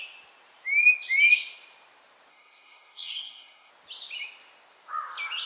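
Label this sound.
songbird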